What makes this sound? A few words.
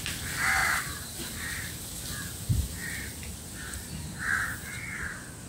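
crow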